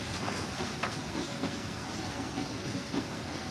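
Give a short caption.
A train running through a level crossing, with a steady rumble and scattered faint clicks, while the crossing's warning signal sounds a repeating two-note tone.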